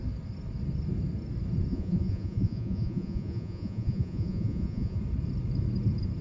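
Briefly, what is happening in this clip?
Continuous low, rolling rumble of distant thunder from a storm with near-constant lightning, swelling and fading without a break.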